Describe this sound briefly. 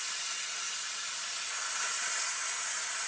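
Plasma arc of a portable CNC plasma cutter cutting through metal plate: a loud, steady hiss.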